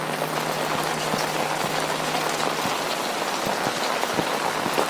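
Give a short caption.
Heavy tropical rain falling steadily, a dense hiss scattered with sharp ticks of individual drops.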